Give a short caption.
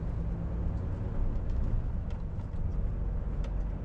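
Volvo FH 460 truck on the move: the steady drone of its 13-litre six-cylinder diesel engine with continuous road rumble and occasional faint ticks.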